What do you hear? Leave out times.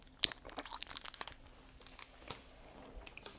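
Crinkling, crackling and tearing of an individual Hi-Chew candy wrapper as it is opened by hand, a dense run of sharp crackles.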